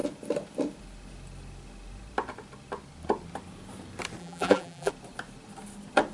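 Hand screwdriver undoing the case screws of a vintage hi-fi amplifier: irregular small clicks and taps of the tool and screw against the metal panel, faint at first and sharper from about two seconds in.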